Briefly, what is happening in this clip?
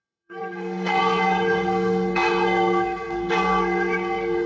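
A large bell tolling.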